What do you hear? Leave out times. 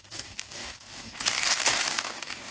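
Clear plastic packaging bags crinkling as they are handled with beaded bracelets inside.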